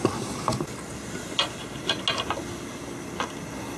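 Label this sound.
hand tool work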